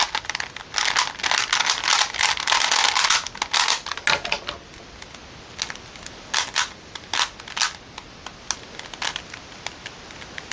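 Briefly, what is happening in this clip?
Plastic speed cubes being turned fast by hand: dense runs of rapid clicking and clacking as the layers snap round.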